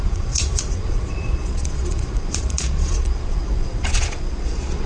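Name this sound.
banana chips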